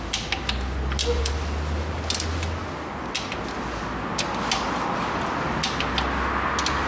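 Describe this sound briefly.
Sharp metallic clicks, one at a time and irregularly spaced, from a torque wrench tightening the valve cover bolts to 10 N·m.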